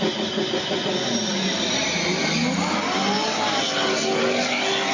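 Diesel engine of a Peterbilt semi truck and a Chevrolet Corvette's engine running at a drag-race start line, the pitch swinging up and down as they rev from about three seconds in.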